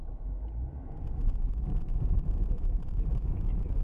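Car driving, heard from inside the cabin through a dashcam microphone: a steady low rumble of engine and road noise that jumps louder and harsher about a second in.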